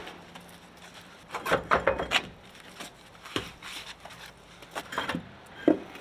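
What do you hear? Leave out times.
Irregular knocks, clunks and rubbing of hand work on a truck.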